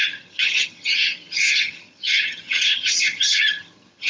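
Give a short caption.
Long-tailed macaque screaming over and over in distress while held in a Komodo dragon's jaws.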